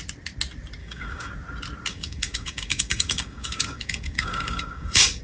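Light clicks, taps and faint scraping as the sliding pieces of a Toggle Tools Mini fidget tool are worked by hand, with one sharper, louder click near the end as a piece that had come off its track goes back in.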